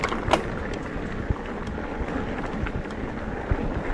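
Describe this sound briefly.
Trek Top Fuel mountain bike riding dirt singletrack: steady rolling tyre and trail rumble with wind on the microphone and frequent small rattles and clicks from the bike.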